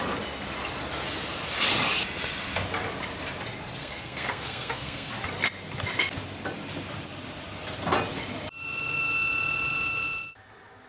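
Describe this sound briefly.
Metal-working machinery in a stainless-steel bottle factory: a continuous hiss with frequent metal knocks and clanks.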